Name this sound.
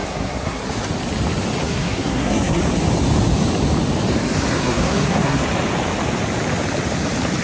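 sea waves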